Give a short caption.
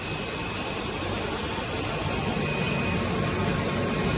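Facial tissue bundling machine and its conveyors running.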